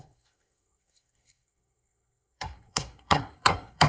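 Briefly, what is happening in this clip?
Hammer blows on a seal driver, driving a new seal into a John Deere 3300 combine's water pump housing. A single knock comes first.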